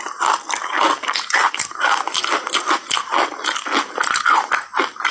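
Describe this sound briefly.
Reshaped ice coated in matcha powder being bitten and chewed close to the microphone: dense, rapid crunching.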